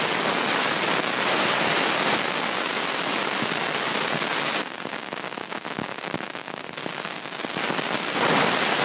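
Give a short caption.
Wind and road noise inside a moving car.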